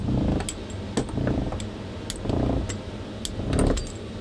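Fluted metal pastry wheel rolled through fresh pasta dough on a wooden board, cutting it into squares: a soft rolling scrape broken by several sharp metallic clicks and rattles.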